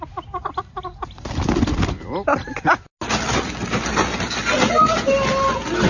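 A chicken clucking in a quick run of short calls, then louder, higher calls; the sound breaks off abruptly a little over two and a half seconds in, and a noisier, busier stretch with a voice follows.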